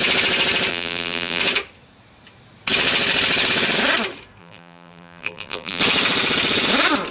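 Pneumatic impact wrench hammering nuts down onto wheel studs in three bursts, each run until the gun can go no further. This drives the pressed-in studs of a new hub and rotor fully seated. A few light clicks come between the second and third bursts as the socket is moved to another nut.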